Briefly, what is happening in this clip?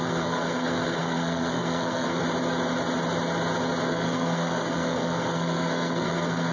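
Steady background hiss with a low, even hum, unchanging throughout, with no distinct sounds standing out.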